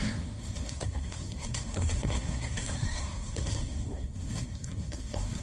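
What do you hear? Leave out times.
Seven-week-old puggle puppies scuffling about a wire playpen right up against the phone. A handful of sharp clicks and knocks.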